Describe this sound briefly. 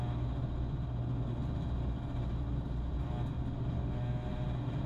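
VW Lupo GTI race car's 1.6-litre four-cylinder engine running under way, heard from inside the caged cabin.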